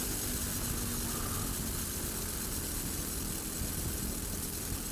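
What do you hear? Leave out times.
Briggs & Stratton four-stroke single-cylinder kart engine running at racing speed, its pitch falling when the throttle comes off into corners and rising again on acceleration, over a steady rushing hiss.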